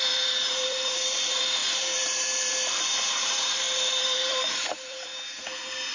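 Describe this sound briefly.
Vacuum cleaner running steadily, a constant whine over a rushing hiss, as its nozzle is drawn over a dusty pleated-paper panel air filter to suck the dust out.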